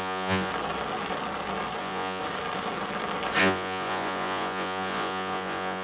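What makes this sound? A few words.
welder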